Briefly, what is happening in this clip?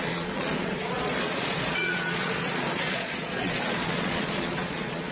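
Automatic bagging machine running: repeated puffs of air hiss and clacks from its bag-handling mechanism over a steady machine hum.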